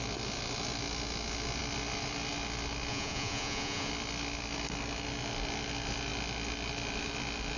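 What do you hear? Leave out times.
Steady electrical hum with hiss, holding a few constant tones throughout, and a few faint clicks.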